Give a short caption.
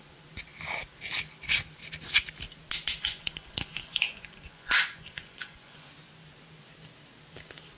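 A tool scraping pressed eyeshadow out of a plastic makeup palette in quick strokes, with sharp clicks of the plastic cases here and there.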